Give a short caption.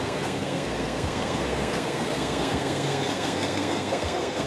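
Rain-swollen, muddy Swat River rushing over rocks in a steady, loud wash of noise.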